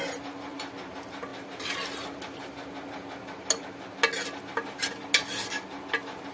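Steel ladle stirring chicken curry in an aluminium pot, scraping and knocking against the pot, with sharp clicks coming more often in the second half. A steady low hum runs underneath.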